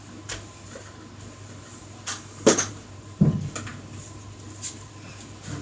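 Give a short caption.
A few sharp clacks and knocks of things being handled.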